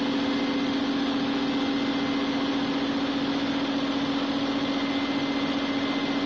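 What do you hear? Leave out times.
Circular vibrating screen running empty on a test run, its electric motor driving the exciter shaft through V-belts: a loud, steady mechanical hum with a strong low tone.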